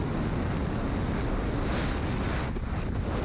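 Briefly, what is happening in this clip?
A snowboard riding fast over groomed snow, its base and edges scraping and hissing, under heavy wind rush on the camera's microphone.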